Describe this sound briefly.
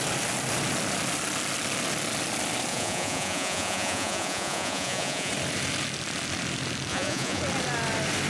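A pack of minidwarf race cars' small engines running together at pace speed, a steady wall of engine noise with pitches wavering up and down as the cars circle the track.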